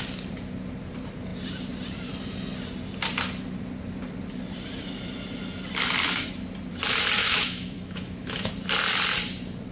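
Cordless impact wrench hammering on a truck wheel's lug nuts in short bursts, four of them in the second half, after a couple of single clicks. A steady low hum runs underneath.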